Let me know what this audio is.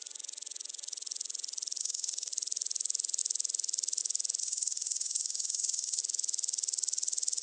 Sound effects > Animals
Grasshopper close up recording
Recorded with TASCAM DR100mk2 +rode stereo mic. in british park
ambience, crick, field, general-noise, soundscape